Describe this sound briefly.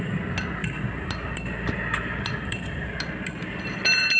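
Steel wire rope strands and a steel splicing spike clinking against each other during hand-splicing of a wire rope eye, a scatter of sharp metallic clinks.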